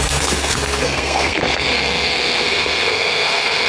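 Coyol palm fruits being knocked down and gathered: a few sharp knocks and clicks, the clearest about one and a half seconds in, over steady outdoor noise with a high, level buzz.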